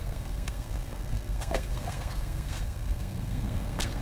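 Steady low rumble of wind buffeting the microphone, with scattered brief ticks and a couple of short, sharper noisy sounds near the end.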